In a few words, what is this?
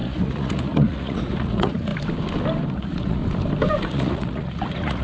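kayak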